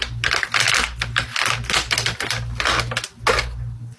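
Rapid, irregular tapping clicks, like typing, which stop about three and a half seconds in.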